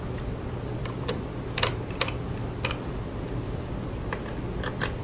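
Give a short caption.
Irregular small clicks and taps as copper pillar screws and a screwdriver are worked into a dome camera's mounting plate by hand, a dozen or more scattered sharp ticks over a steady low hum.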